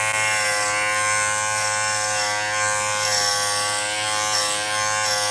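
Kenchii Flash adjustable-blade dog clipper running with a steady electric buzz while skimming over a Goldendoodle's coat.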